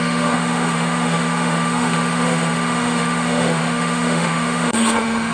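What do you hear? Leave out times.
Small bench drill press running with a steady motor hum, its fine bit drilling a row of small holes through thin bamboo strips.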